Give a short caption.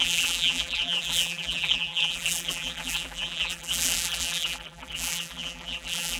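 A flock of newly hatched chicken chicks peeping continuously, many short, high chirps overlapping without a break.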